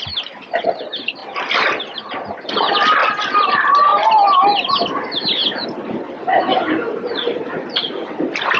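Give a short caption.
Birds chirping.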